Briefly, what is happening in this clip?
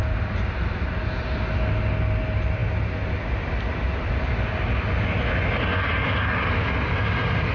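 Airliner passing close by.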